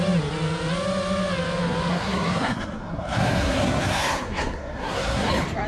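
A 4S 5-inch FPV freestyle quad's motors and propellers whining. The pitch rises and falls with the throttle: it holds steady for a couple of seconds, drops away briefly about two and a half seconds in, then climbs sharply as the throttle is punched and dips again.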